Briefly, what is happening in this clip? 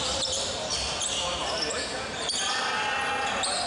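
Basketball bouncing on a hardwood court, with indistinct voices echoing in a large sports hall.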